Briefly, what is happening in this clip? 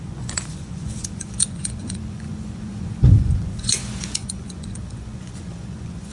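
Scattered sharp metallic clicks of steel orthodontic pliers gripping and bending the stainless-steel wire arms of a Rapid Palatal Expander on a plaster model.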